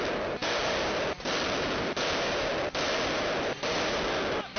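StrikeArt RGS pyrotechnic airsoft grenades going off: about six loud blasts in quick succession, each cut off abruptly before the next.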